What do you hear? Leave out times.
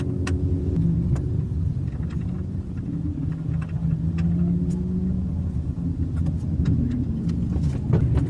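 Metal vise parts clinking and knocking against each other and the wooden workbench as they are handled and set down.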